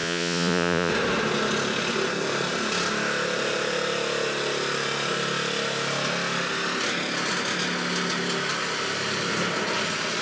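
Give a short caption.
Makita electric nibbling shears cutting through a coated steel metal roof tile sheet.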